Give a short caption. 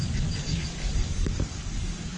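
Outdoor ambience by a pond.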